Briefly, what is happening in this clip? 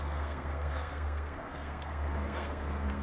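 Road traffic heard from a moving bicycle: cars running past over a steady low rumble.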